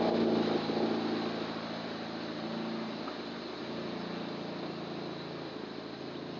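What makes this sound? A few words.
motor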